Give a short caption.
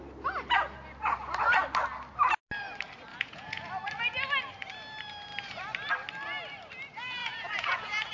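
A dog barking and yipping in short, high-pitched calls, some gliding down in pitch, mixed with a person's voice calling out.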